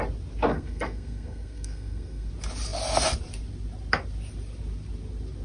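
Small sharp taps from a dotting tool and hands on a small canvas, with a brief rubbing scrape about two and a half seconds in as the canvas is turned on a cutting mat, over a low steady hum.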